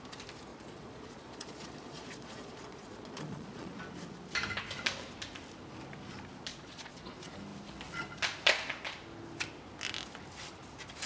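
Scattered clicks and light knocks from handling a Land Rover Defender's rear brake caliper as it is hung from the coil spring with a nylon cable tie, with a few sharper clicks in the second half.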